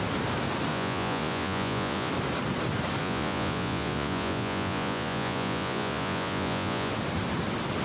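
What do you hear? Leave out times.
Fast-flowing floodwater in a concrete-lined river channel below a weir, rushing and churning in a steady, unbroken wash of noise.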